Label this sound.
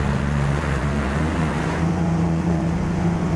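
outboard motor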